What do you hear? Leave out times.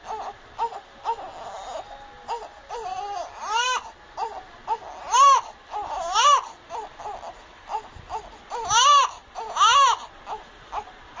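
Young infant fussing and crying in short wails that rise and fall in pitch, about six louder cries among quieter whimpering sounds.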